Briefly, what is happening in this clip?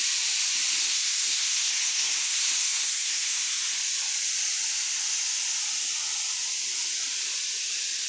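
Steady rushing hiss of a waterfall's falling water.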